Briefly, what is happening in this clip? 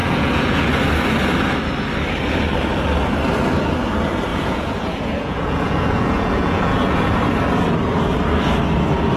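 Gas blowtorch flame hissing steadily as it scorches the surface of a wooden carving.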